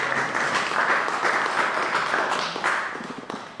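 Audience applauding, the clapping thinning out and dying away in the last second.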